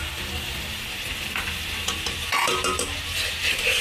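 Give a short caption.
Vegetables and soaked rice and dal sizzling in an aluminium pressure cooker while a metal ladle stirs them. The ladle scrapes and clinks against the pot.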